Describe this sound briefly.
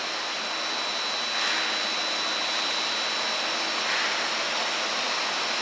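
Steady machinery noise of a brewery floor.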